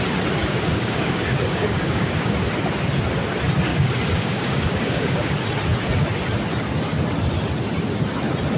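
Glacial meltwater debris flow carrying boulders down a rocky slope: a steady rushing roar of water and tumbling rock, with a deep rumble underneath.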